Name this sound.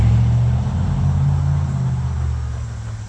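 steam locomotive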